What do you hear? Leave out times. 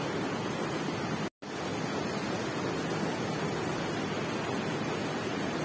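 Fast, silty mountain river rushing steadily over rocks, an even wash of water noise.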